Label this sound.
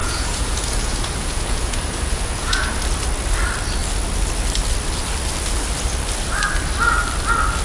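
crow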